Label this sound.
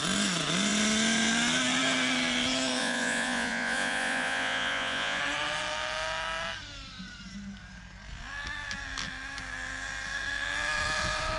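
nitro engine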